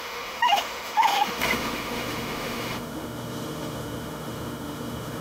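Three short squeaks within about a second, from a knife working the cream on top of a layer cake, then faint room noise.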